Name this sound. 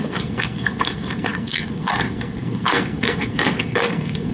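chewing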